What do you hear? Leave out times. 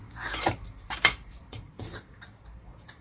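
Fork stirring flour into a thin batter in a terracotta bowl: faint scraping and light taps against the clay.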